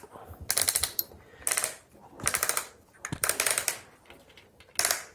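Magazine cap of a Hatsan Escort semi-automatic shotgun being screwed down the magazine tube by hand, its detent ratcheting in short bursts of rapid clicks about once a second.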